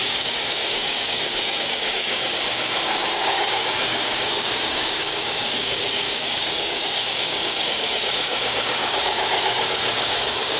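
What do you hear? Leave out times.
O gauge model steam freight train running on its track: a steady hissing rush from the running locomotive and the wheels on the rails.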